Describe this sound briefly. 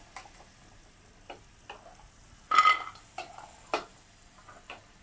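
A perforated steel skimmer clinking against dishes as fried potato fingers are moved from the pan onto a ceramic plate.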